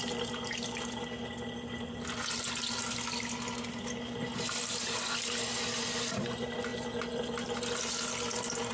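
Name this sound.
grain washing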